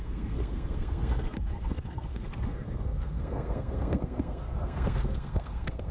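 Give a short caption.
Off-road vehicle driving a rough dirt trail: steady low engine and tyre rumble with wind buffeting the microphone and frequent small knocks and rattles from the bumpy ground.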